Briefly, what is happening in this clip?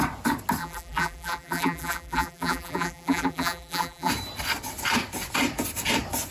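Hands twisting a screw-in sofa leg into an upholstered sofabed armrest panel.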